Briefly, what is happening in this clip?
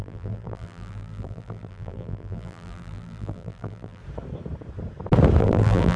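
Heavy wind buffeting on a phone microphone from a moving car, a loud low rumble.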